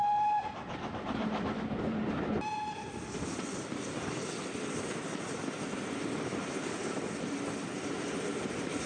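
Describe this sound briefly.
Steady rumble and clatter of coach wheels on the rails, heard from a carriage window of a train hauled by a GWR 5700 Class pannier tank steam locomotive.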